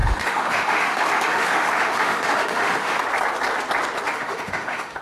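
Audience applauding, with a brief low thump at the start; the clapping tapers off near the end.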